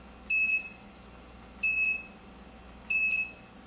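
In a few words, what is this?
electronic beep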